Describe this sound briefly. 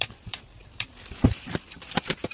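Small tabletop handling noises from working with thin wire and hand tools, sped up: irregular clicks, taps and rustles.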